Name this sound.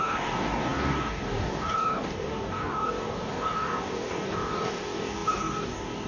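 reversing alarm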